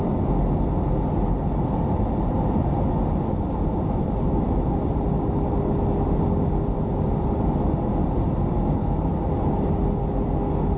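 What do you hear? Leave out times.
Jet airliner cabin noise in flight, heard at the window seat: a loud, steady low rush of engine and airflow.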